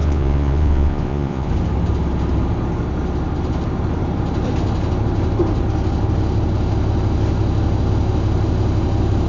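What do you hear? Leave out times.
Mercedes-Benz Citaro C2 city bus idling at a stop.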